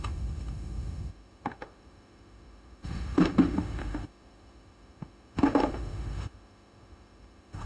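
Two short clusters of sharp clicks and knocks, about three and five and a half seconds in, from snails and debris being handled at a plastic bucket. Behind them is faint outdoor ambience with a steady high whine, which drops out to dead silence between the clusters.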